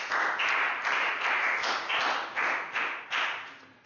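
A class clapping a round of applause together in a steady rhythm, about three claps a second, dying away near the end.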